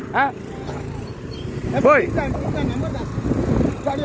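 Steady low rumble and road noise of a moving vehicle that carries the microphone, with a few short spoken words over it.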